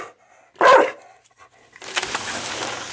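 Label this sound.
dog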